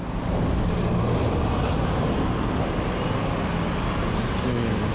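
Steady street-traffic rumble with wind noise on the microphone.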